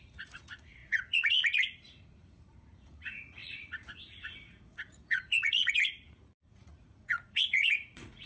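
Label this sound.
bulbul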